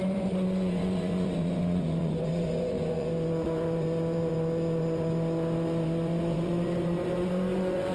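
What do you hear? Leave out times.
Race car engine heard from inside the car's cockpit at racing speed.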